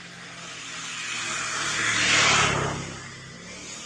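A motor vehicle passing close by: its engine hum and road noise swell to a peak about two and a half seconds in, then fade away within a second.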